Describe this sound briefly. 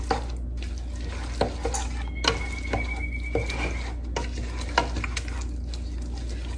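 A spoon stirring chopped cherries with lemon juice and pectin in a heavy-bottomed pot, with scattered light clinks and scrapes against the pot.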